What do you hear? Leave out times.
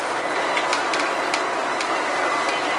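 Bus cabin noise while the bus is under way, recorded near the engine at the back: steady engine and road noise with frequent small rattling clicks and a thin, steady high whine.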